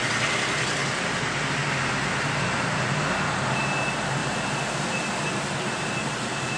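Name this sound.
traffic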